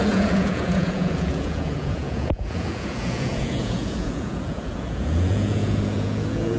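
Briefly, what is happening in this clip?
City street traffic: cars and trucks passing with engine and tyre noise.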